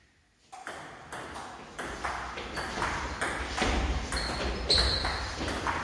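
Table tennis rally: the plastic ball clicking sharply back and forth off paddles and table, about three hits a second, starting about half a second in. A few short squeaks of shoes on the floor and low footfalls go with it.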